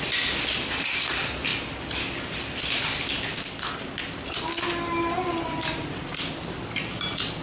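Scattered clicks and light clatter of people eating roasted egret by hand from plates, fingers and small bones knocking against the plates as meat is torn off. A short pitched sound lasting about a second comes about four and a half seconds in.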